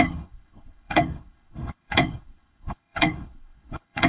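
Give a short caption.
Clock ticking steadily.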